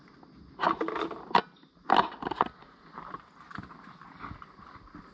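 A hiker scrambling up between boulders: shoes and hands scuffing and scraping on rock and dry leaves, in irregular bursts that are loudest between about a half and two and a half seconds in.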